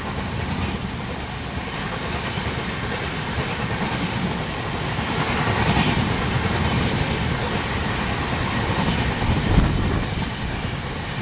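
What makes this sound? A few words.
train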